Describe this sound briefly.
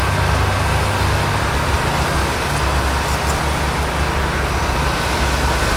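Heavy vehicles running in a snowbound street: the engines of tow trucks and a stuck city bus make a steady low rumble, with wind gusting on the microphone in blizzard conditions.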